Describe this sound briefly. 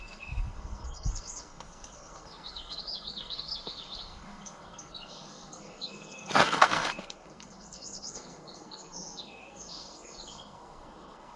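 Songbirds singing repeated warbling phrases over the steady rush of creek water.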